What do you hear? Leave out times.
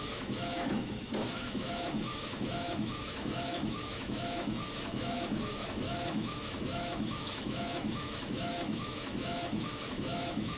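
Desktop A4 UV flatbed printer printing on a TPU phone case, laying down only the colour layer.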